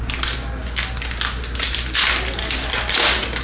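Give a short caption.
Foil trading-card pack wrappers crinkling and cards being handled: a string of sharp rustles and crackles.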